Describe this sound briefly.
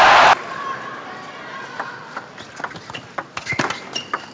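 Table tennis rallies: the celluloid ball clicks quickly off the bats and the table in runs of sharp ticks.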